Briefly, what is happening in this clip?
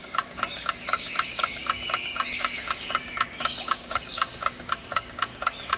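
A clock ticking steadily as a countdown-timer effect, over a background of chirping calls.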